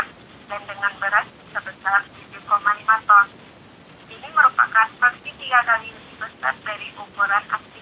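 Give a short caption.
Speech only: a woman narrating, her voice thin, with the lows cut away as if heard over a telephone.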